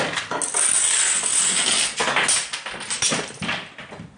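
A home-made Rube Goldberg machine running its chain reaction: dominoes and toy parts clattering and toppling in a quick series of clicks and knocks, with a thin high whine for a second or so early on and one sharp knock near the end.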